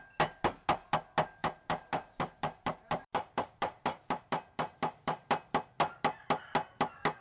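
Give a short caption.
Steel cleaver chopping dried red chilies on a wooden chopping board.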